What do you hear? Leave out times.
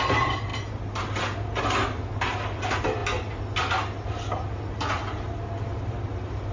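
Stainless-steel bowls, pans and plates clattering and clinking against each other as they are handled and stacked into a dish rack.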